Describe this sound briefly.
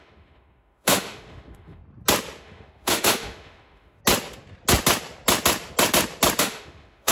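Retro-built M16A1-style AR-15 rifle firing 5.56 rounds: about twenty sharp shots, each with a short echo tail.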